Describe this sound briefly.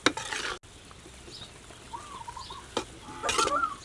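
A metal spatula scrapes and clinks against a wok and a metal tray as hot sweet-and-sour vegetable sauce is spooned over fried fish. Through it runs the sizzle of the steaming sauce.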